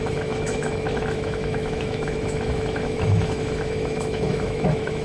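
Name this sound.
boiling syrup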